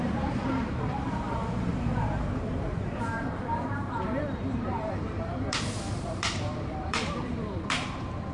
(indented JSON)
{
  "title": "Calçadão de Londrina: Loja e vendedores informais - Loja e vendedores informais / Store and informal vendors",
  "date": "2017-05-29 14:12:00",
  "description": "Panorama sonoro: vendedor de cintos, meias e carteiras utilizando um dos cintos para produzir estralos como forma de chamar atenção. Ele se localizava, junto com outros vendedores informais, em frente à uma grande loja de departamentos em uma esquina nas proximidades da Praça Marechal Floriano Peixoto. Essa loja, com alto-falantes instalados em sua marquise, estendia ao Calçadão a emissão de todas as músicas e chamados emitidos no interior do estabelecimento.\nSound panorama:\nSeller of belts, socks and wallets using one of the belts to produce estrals as a way to draw attention. He was located, along with other casual vendors, in front of a large department store on a nearby corner of Marechal Floriano Peixoto Square. This store, with speakers installed in its marquee, extended to the Boardwalk the emission of all the songs and calls emitted inside the establishment.",
  "latitude": "-23.31",
  "longitude": "-51.16",
  "altitude": "615",
  "timezone": "America/Sao_Paulo"
}